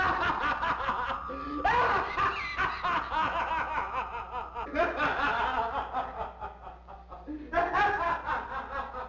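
A man laughing loudly and scornfully in four long bouts with short breaks between them.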